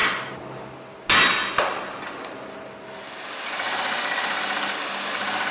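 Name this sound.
forging hammer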